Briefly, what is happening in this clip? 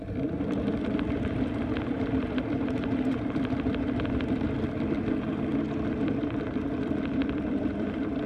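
Ride-on miniature train running steadily along its track, heard from on board.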